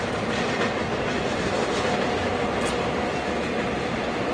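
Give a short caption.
Double-stack intermodal container cars of a Norfolk Southern freight train rolling across a steel deck truss bridge.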